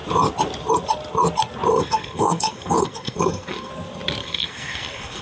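Long-bladed tailor's scissors cutting lining fabric along a chalk line: a faint run of about a dozen snips, roughly three a second, stopping about three seconds in.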